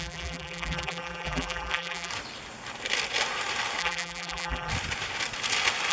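Roofers working on the ridge of a roof: irregular rustling and scuffing with scattered light knocks as roofing membrane is handled.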